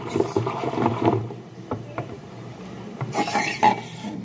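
Wooden molinillo spun fast between the palms inside an aluminium chocolatera, rattling and rubbing against the pot as it froths hot chocolate, stopping about a second in. A few light clicks follow, then a short clatter with a knock near the end.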